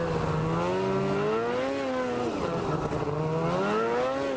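Ski-Doo snowmobile's two-stroke engine running under throttle while riding. Its pitch rises and falls twice as the rider speeds up and eases off, dropping sharply at the end.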